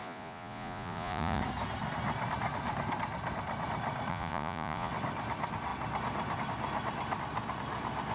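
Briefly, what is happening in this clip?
Shantui DH17C2 bulldozer's diesel engine running steadily under work, with a dense, continuous mechanical clatter.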